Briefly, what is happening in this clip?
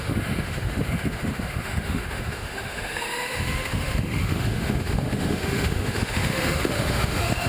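The motor of an FTX Enrage 1/10 RC car, heard from a camera mounted on the car, whining up and down in pitch as the car speeds up and slows again, over a rough rush of wind and tyre noise.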